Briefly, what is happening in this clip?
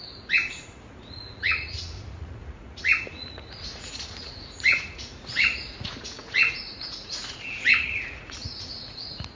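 Atlantic Forest birdsong.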